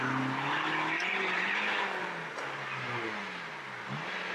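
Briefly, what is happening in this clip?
Off-road 4x4 engine revving in several swells, its pitch rising and falling.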